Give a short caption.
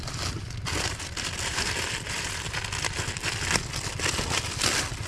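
Continuous crinkling, crackling rustle with many small clicks, over an uneven low rumble.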